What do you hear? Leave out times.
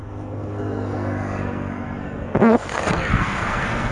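Road traffic passing close by.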